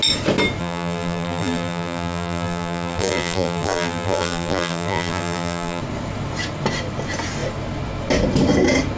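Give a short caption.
A spatula knocking and scraping against a wok, and a bowl clinking, as cooked food is tipped out of the wok. The clatter comes in short groups.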